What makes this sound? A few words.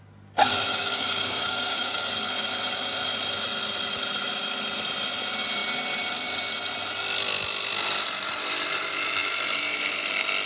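mortiser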